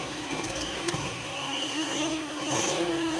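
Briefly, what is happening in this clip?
Electric hand mixer running steadily, its beaters whipping egg white and sugar into royal icing in a glass bowl.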